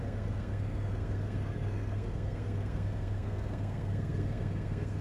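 Tour helicopter in flight heard from inside the cabin: a loud, steady drone of engine and rotors with a constant low hum underneath.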